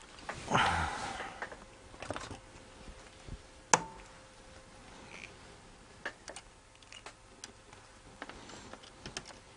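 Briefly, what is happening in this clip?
Irregular clicks and light knocks of hands working among the parts and wires of an open Tandberg TP41 radio chassis.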